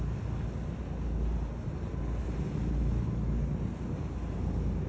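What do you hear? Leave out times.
Steady low rumble of a boat under way.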